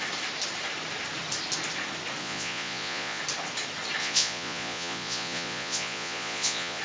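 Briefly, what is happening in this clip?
Steady rain falling on woodland trees and foliage: an even hiss, with scattered sharp drips ticking close by throughout.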